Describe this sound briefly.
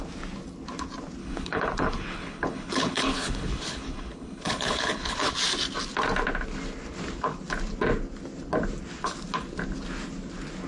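Kitchen knife cutting up an onion on a plastic cutting board: irregular taps of the blade against the board between short slicing strokes.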